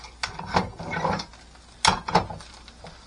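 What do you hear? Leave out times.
Kitchen clatter: a frying pan being shifted on a gas stove grate while a silicone spatula presses a potato pancake in it.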